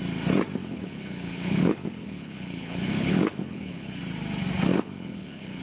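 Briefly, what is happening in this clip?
BMW R18's 1800 cc boxer twin running through handmade stainless-steel slip-on mufflers.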